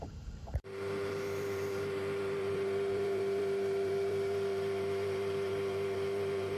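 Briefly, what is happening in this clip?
Outboard motor of a small boat running steadily under way: an even hum that holds one steady pitch.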